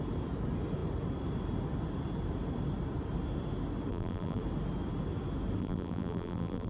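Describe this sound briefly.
Steady hum of a powered-up Kelana Jaya Line LRT train standing still at the platform, with a thin steady high-pitched whine over it.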